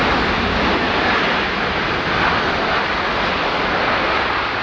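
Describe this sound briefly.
Lockheed C-5M Super Galaxy's four General Electric F138 turbofan engines running loud during its landing rollout.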